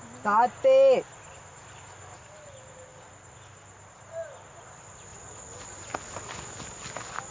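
Steady high-pitched insect chorus. A short, loud wordless voice sound about half a second in.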